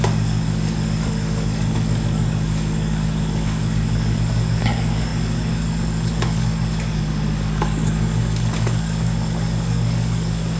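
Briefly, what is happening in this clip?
Steady low mechanical hum, with a few faint clicks scattered through it.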